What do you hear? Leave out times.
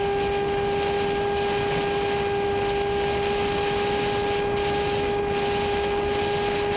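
Ritewing D40 flying wing's motor and propeller running at a steady whine in flight, with wind rushing over the airframe.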